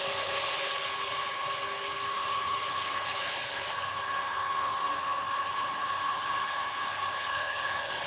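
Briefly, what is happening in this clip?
EXI 450 SE electric RC helicopter hovering: a steady high-pitched whine from the motor and gear drive, with the rush of the spinning rotor blades.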